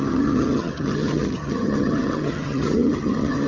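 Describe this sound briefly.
Yamaha YZ250 two-stroke dirt bike engine under way, its revs rising and falling over and over as the throttle is worked, with brief drops off the throttle, heard close up from the rider's helmet camera.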